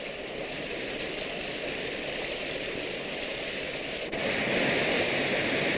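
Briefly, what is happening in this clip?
Steady rush of water running over rocks in a stream.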